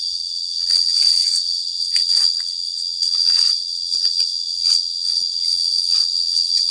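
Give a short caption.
A chorus of insects shrilling in one loud, unbroken high-pitched drone.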